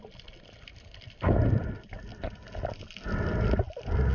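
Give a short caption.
Water sloshing and bubbling as heard through an underwater camera, broken by many irregular dull knocks.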